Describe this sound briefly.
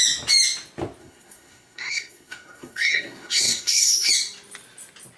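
Pet parrot squawking in a rapid series of short, shrill calls, about a dozen in all.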